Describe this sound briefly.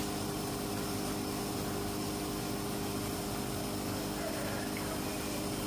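Steady machine hum from a running motor.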